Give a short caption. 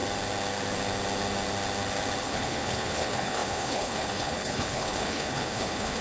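Ultrasonic fuel-injector cleaning bath running with six fuel injectors submerged in heated solution and being pulsed: a loud, steady high-pitched whine over a low hum.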